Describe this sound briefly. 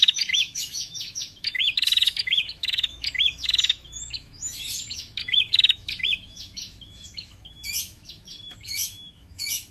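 Female ashy tailorbird (prenjak kepala merah) calling.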